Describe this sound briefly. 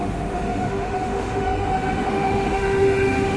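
Régio 2N double-deck electric TER train pulling away from the platform. Its traction motors give a whine that climbs slowly in pitch as it gathers speed.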